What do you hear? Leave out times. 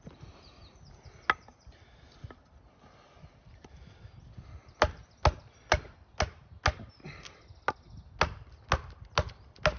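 A wooden mallet strikes the spine of a 1075 carbon-steel bushcraft knife, batoning the blade down through a short round of wood. There are sharp wooden knocks.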